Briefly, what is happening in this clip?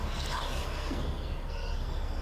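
Garden birds chirping and singing, many short calls throughout, over a steady low hum.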